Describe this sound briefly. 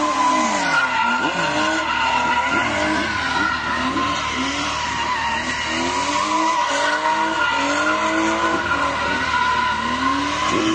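BMW Z3 drift car doing donuts: its tyres squeal steadily as they spin and slide.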